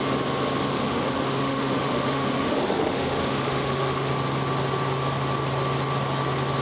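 Robinson R44 helicopter in flight, heard from inside the cabin: the steady drone of its Lycoming six-cylinder piston engine and rotors, with a steady high whine over it.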